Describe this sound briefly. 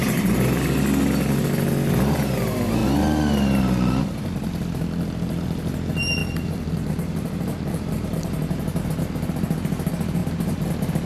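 Two motorcycle engines: a Yamaha FZ400 four-cylinder with an Asahina Racing aftermarket exhaust and a Kawasaki KH400 two-stroke triple.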